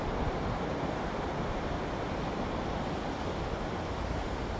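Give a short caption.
Steady wash of sea surf on a sandy beach, mixed with wind noise on the microphone that adds an uneven low rumble.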